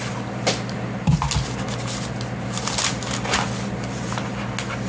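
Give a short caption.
Light paper rustling and soft clicks as thin Bible pages are pressed and smoothed flat by hand.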